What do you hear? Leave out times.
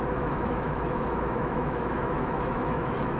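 Steady cabin noise inside an Airbus A321neo in its climb: an even rush of engine and airflow noise with a faint steady hum.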